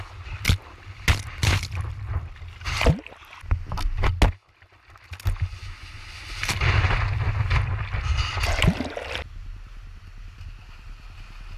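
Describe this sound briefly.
Shorebreak water splashing and sloshing around a skimboard as it rides through the foam, heard close up with many sharp slaps and knocks on the board.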